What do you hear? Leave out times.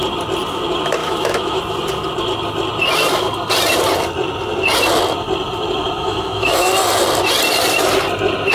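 Radio-controlled model tanks with small electric motors and plastic gearboxes driving in short stop-start bursts, the motors and gears whining and the tracks scraping over gravel in each burst. A steady hum runs underneath.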